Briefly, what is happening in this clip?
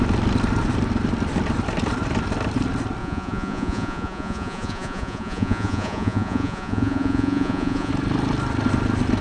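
Adventure motorcycle's engine running at riding speed on a gravel dirt road.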